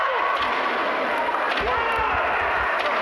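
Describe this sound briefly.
Boxing arena crowd shouting and cheering without pause, many voices overlapping into an indistinct din, with scattered low thumps.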